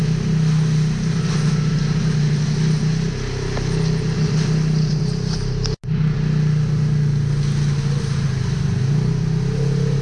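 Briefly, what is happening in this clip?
Polaris RZR XP 1000 side-by-side's engine running at a steady pace, its low note holding nearly constant.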